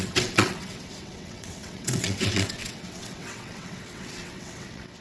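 Kitchen knife slicing through a wedge of red cabbage onto a paper plate: a few crisp cuts at the start and a quick run of them about two seconds in.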